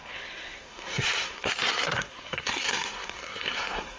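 Footsteps crunching on dry twigs and stony forest soil while climbing uphill: an irregular run of sharp snaps and crackles.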